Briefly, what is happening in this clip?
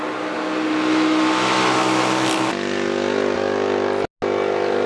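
Classic racing motorcycles passing at high speed, one after another, each engine note falling in pitch as the bike goes by. The sound cuts off abruptly between some of the passes.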